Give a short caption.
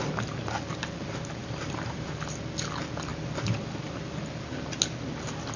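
Close-miked eating sounds of rice and chicken curry being eaten by hand: chewing, wet mouth clicks and fingers squelching through the food. Short, sharp clicks come at irregular moments over a faint steady low hum.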